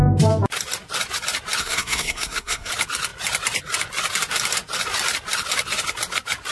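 Fingers scratching and rubbing a cat's belly fur: a steady, fast scratchy rustle that starts under half a second in, as a tune cuts off.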